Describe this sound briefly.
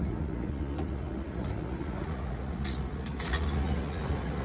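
Metal tools and truck driveline parts clinking and clanking as they are handled, several sharp clinks over a steady low rumble.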